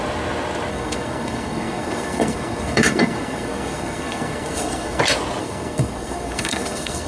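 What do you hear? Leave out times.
Rotary dial of a vintage Western Electric desk telephone being wound and released for several digits in a row, each return a short whirr with clicks, as the phone dials out in a working test. Before the dialling, a few sharp knocks and clicks from the handset being lifted and handled.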